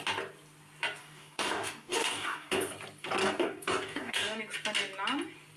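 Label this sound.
spoon in pot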